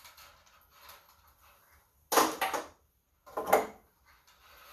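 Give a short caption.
Handling noise from a fibre-optic cable being pulled and worked by hand: longer stretches of rustling and scraping, with many scattered clicks and knocks of small plastic parts and tools.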